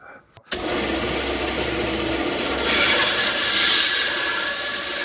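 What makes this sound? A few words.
bandsaw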